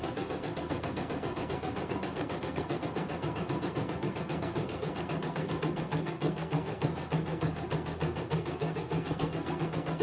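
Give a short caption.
CNY E900 computerized embroidery machine stitching a design: a fast, even needle clatter with the hoop carriage stepping along.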